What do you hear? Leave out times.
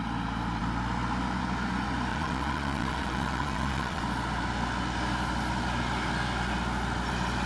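JCB 3DX backhoe loader's diesel engine running steadily while the machine pushes soil with its front bucket, growing a little louder as it comes closer.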